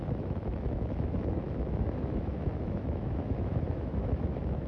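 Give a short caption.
Steady loud rushing noise with no distinct events or calls standing out.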